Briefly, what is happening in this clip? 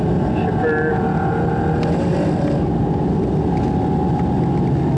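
Dwarf race cars' motorcycle engines running in a race, several at once, their pitch rising and falling as they accelerate and lift through the turns.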